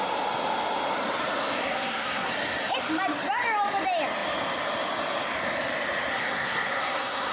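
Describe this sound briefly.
Handheld hair dryer running steadily, blowing on damp plush toys to dry them, with a few short stretches of voices over it.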